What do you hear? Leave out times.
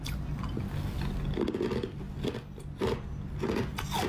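Clear ice being bitten and chewed: a fast run of sharp, brittle crunches and cracks.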